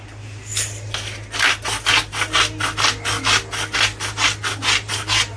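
Salt mill being twisted over the jug, grinding salt in a run of short gritty rasping strokes, about three to four a second, that stop shortly before the end.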